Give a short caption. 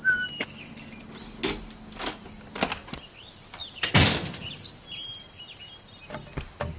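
Birds chirping in short, darting calls.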